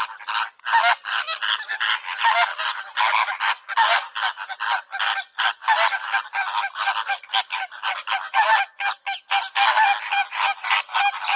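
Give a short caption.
A flock of flamingos calling, many goose-like honks overlapping in a continuous clamour.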